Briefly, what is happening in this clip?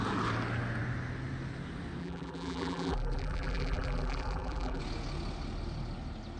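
Road traffic: minibuses, a bus and a lorry driving past on a tarmac road, engines running and tyres on the road.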